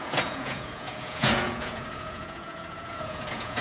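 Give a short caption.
Automated side-loader garbage truck's diesel engine running as it pulls up and stops, with several short sharp air-brake hisses and a wavering whine.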